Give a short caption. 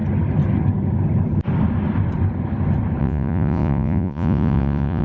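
Steady rushing wind and road noise of a moving car, heard from inside the cabin with a side window open.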